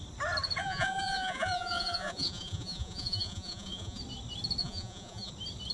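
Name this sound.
rooster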